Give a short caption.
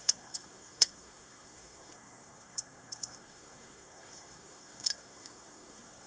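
Small skeletonized butterfly knife (balisong) being unlatched and opened by hand: a handful of sharp, irregular clicks as the latch and handles knock against each other.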